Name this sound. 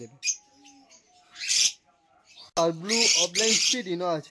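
parrot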